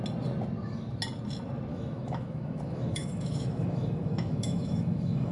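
Onion chunks being pushed off a plate with a knife into a glass blender jar: scattered clinks and taps of the knife blade on the plate and of onion pieces dropping onto the glass, over a steady low hum.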